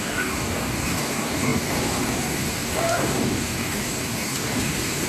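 Heavy rain pouring straight down onto wet paved ground, a steady hiss of rain on the surface.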